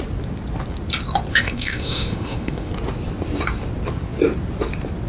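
Close-miked eating: biting into and chewing a strawberry-and-fresh-cream dessert. A dense run of loud, crisp bite sounds comes about half a second in, then sparse soft chewing clicks.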